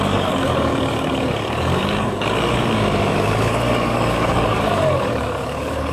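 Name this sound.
tractor engine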